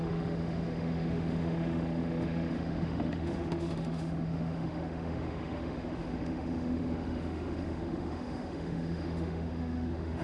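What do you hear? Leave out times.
Steady low mechanical drone.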